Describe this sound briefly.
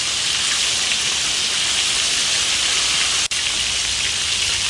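Flour-coated chicken pieces deep-frying in hot oil in a wok: a steady, dense crackling sizzle.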